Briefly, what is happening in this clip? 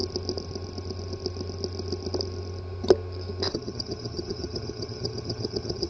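Hard disk drive with a physically damaged disk assembly, powered up.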